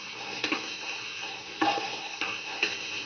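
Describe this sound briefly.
Beetroot cubes, shallots and red chillies being stirred and sautéed in oil in a stainless steel pan: a steady sizzle with frequent sharp scrapes and clicks of the utensil against the metal.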